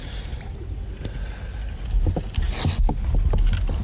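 A splash and a run of knocks and bumps against the boat as a hooked bass is pulled out of the water and landed. The loudest moment comes about three seconds in.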